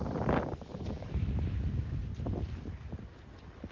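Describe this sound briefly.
Wind rushing over the microphone of a skier going downhill at speed, with the hiss of skis on packed snow.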